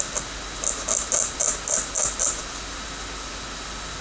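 Steel dip-pen nib (Tachikawa Maru pen) scratching across notebook paper in a run of quick short strokes, about four a second for a second and a half.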